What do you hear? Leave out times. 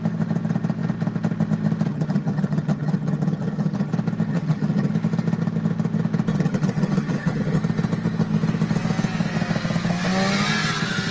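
Arctic Cat two-stroke snowmobile engine running at a steady, high throttle, its pitch holding level throughout.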